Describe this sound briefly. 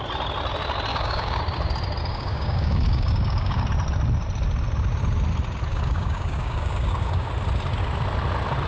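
English Electric Class 40 diesel locomotive's engine working hard as it pulls a train away.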